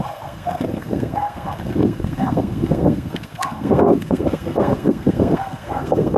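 Uneven rumbling and buffeting of wind on a handheld camera's microphone while the person walks, with footsteps on the pavement; it grows louder near the end.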